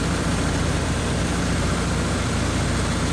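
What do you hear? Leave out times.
Light single-engine aircraft's piston engine and propeller running, heard inside the cockpit over steady airflow noise, on approach to land.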